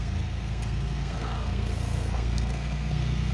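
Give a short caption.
Car engine and tyre noise heard from inside the cabin while driving: a steady low hum.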